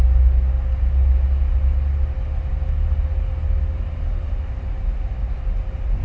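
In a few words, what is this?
container ship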